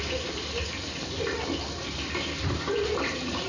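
Fish sinigang boiling briskly in a pan on a gas burner: steady bubbling.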